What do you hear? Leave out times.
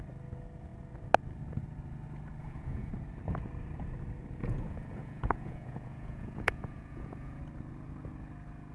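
Steady low drone of a fishing boat's motor running, with a few sharp knocks.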